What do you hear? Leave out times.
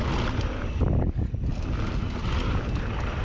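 Heavy wind rumble on the microphone and trail noise from a mountain bike going fast down a dirt downhill trail. Several sharp knocks from the bike over bumps, four or so spread through the run.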